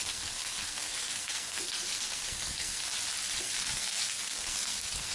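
Cut okra frying in oil in a pan: a steady crackling sizzle.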